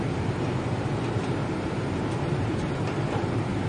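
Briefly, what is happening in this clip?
A steady low rushing noise throughout, with a few sharp clicks as a hand tool tightens the power-cord strain-relief screw on the dryer's sheet-metal back panel.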